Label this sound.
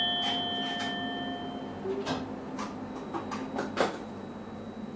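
train cab chime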